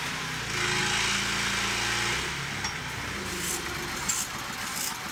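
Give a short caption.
Assembly-line machinery humming steadily.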